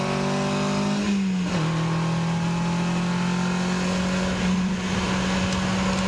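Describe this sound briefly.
Cabin sound of a 1972 BMW 2002 tii's inline-four, rebuilt with twin Weber 45 DCOE carburettors, a 304 race cam and high-compression pistons, pulling hard at racing speed.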